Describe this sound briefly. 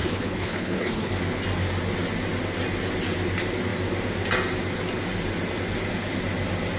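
Metal ladle knocking sharply against a steel wok a handful of times over the steady roar of a gas wok burner with a low hum.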